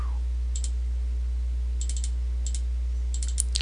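Light computer mouse clicks, a few scattered and a quick cluster about halfway through, over a steady low electrical hum.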